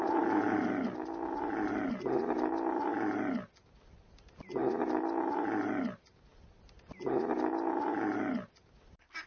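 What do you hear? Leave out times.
Farmyard animal calls one after another.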